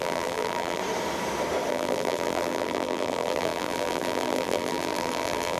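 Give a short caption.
Engine sound of radio-controlled model trucks and tractors running steadily, with a few held tones over a constant mechanical noise.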